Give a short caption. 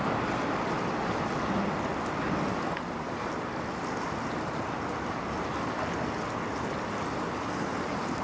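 Steady rush of fast river water, stirred by a passing 1,000-foot lake freighter's wake, mixed with wind on the microphone.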